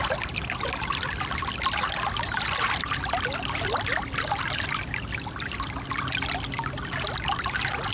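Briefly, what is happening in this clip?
Water trickling and splashing.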